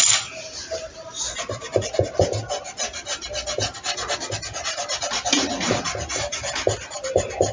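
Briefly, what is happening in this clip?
A sheet of drawing paper rustling as it is moved on a table.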